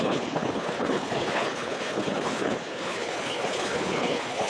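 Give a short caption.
Intermodal container flat wagons of a freight train rolling past at speed. The steady rush of wheels on rail is broken by repeated clicks and clacks as the wheels pass over the track.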